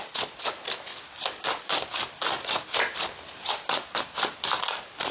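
A deck of tarot cards being shuffled by hand: a quick run of sharp card-on-card clicks, about four a second.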